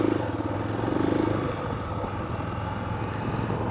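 Honda motorcycle engine, a new engine being run in, running at low, steady revs while riding. It swells slightly during the first second and a half, then holds steady.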